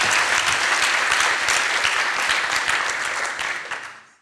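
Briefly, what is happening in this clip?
Audience applauding.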